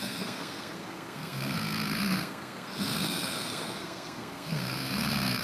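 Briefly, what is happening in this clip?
A person snoring.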